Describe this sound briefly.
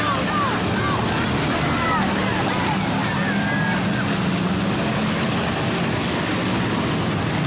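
Race cars' engines running as they lap a dirt oval, a steady drone throughout, with scattered people's voices from the stands over it.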